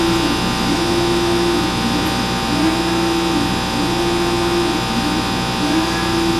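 Steady electrical hum, with a slightly higher hum tone that fades in and out several times.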